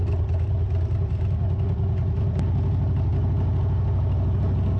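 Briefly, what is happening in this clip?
Motorcycle engine running steadily at low speed, with an even pulsing exhaust note.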